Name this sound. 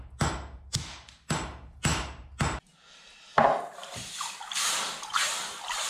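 blacksmith hammering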